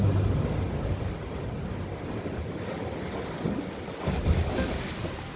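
Ocean swell surging into a sea cave at the foot of a rock cliff and breaking inside it: a continuous rushing wash of seawater.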